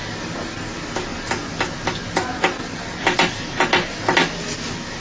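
A series of sharp clicks or taps at an uneven pace, growing louder, the loudest coming in quick pairs about three and a half to four and a half seconds in, over a low steady hum.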